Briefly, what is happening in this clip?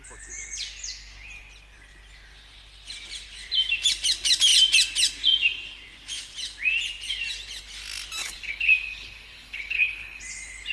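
Rose-ringed parakeets calling: a long series of short, shrill squawks.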